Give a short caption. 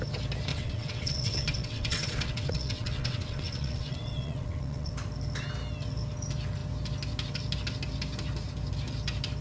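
Orange tabby kittens mewing, about half a dozen short high meows spread through, while their paws and claws tap and scratch at a glass pane in sharp clicks. A steady low hum sits underneath.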